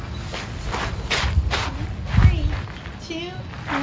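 Footsteps on wood-chip mulch, a run of short steps through the first half, with a few faint vocal sounds later on.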